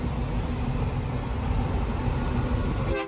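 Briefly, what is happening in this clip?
Steady engine and road rumble inside the cab of an International truck cruising in fifth gear, with a constant hum.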